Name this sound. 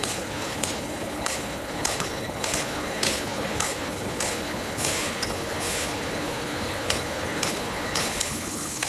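hammer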